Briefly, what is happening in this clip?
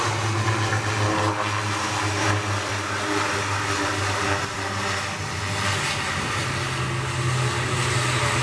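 ATR 72-600 turboprop's twin Pratt & Whitney PW127 engines and propellers running at taxi power.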